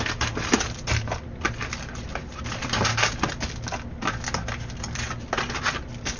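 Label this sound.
card pack wrapper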